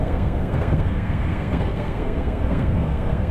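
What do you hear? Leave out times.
JR 211 series electric multiple unit running along the line, heard from inside the car: a steady rumble of wheels on rail together with the hum of its MT61 traction motors with outer cooling fans.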